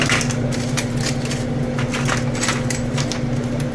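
Metal tongs clicking and scraping on a wire fry basket as fried French fries are tipped out and tumble into an aluminium foil bowl: a string of light clicks and rattles over a steady low hum.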